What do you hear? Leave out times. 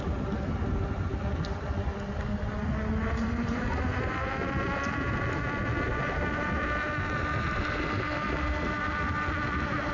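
Veteran Sherman electric unicycle's hub motor whining while it is ridden.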